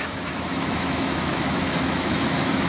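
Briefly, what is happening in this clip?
New Holland CX8.85 combine harvester running steadily under load, cutting and threshing barley: a constant engine drone and machinery whir. The mix of tones shifts abruptly a few times.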